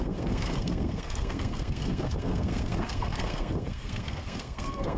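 Wind buffeting the action camera's microphone as a downhill mountain bike runs fast over a dirt and gravel trail, with tyre noise and the bike rattling over the bumps.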